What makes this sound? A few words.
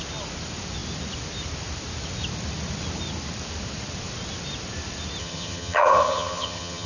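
chicken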